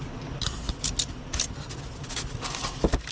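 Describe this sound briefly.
Ratchet wrench clicking in short runs as cap nuts are run down onto a transfer case, with metal clinks from the nuts and tools. A steady low hum runs underneath.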